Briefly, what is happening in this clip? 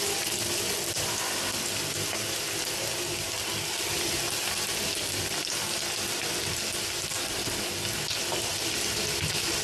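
Hot oil sizzling and crackling as breadcrumb-coated potato cheese balls deep-fry, a steady hiss dotted with small pops.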